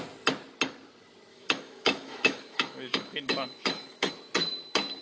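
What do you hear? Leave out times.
Hammer tapping on metal parts of a hydraulic cylinder: a quick run of about five strikes, a short pause.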